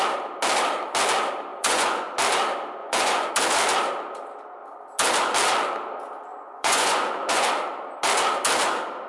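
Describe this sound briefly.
Repeated .45 ACP pistol shots from a Llama semi-automatic handgun.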